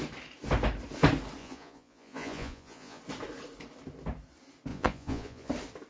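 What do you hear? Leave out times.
A cardboard box being handled and opened: irregular knocks, thumps and rustling.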